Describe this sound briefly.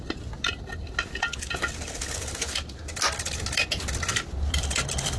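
Light metal clicks and taps as a stamped steel valve cover is set onto a Briggs & Stratton OHV engine head and its bolts are handled and started by hand.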